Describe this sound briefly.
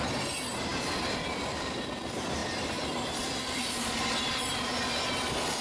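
CN ET44AC's Nathan K5HL air horn sounding two long blasts over the rumble of the approaching diesel locomotives. The locomotives pass, and the freight cars roll by with clickety-clack and high wheel squeal.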